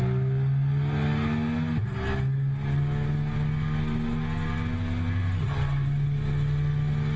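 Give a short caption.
Triumph Speed Triple 1050's inline three-cylinder engine under way on a race track.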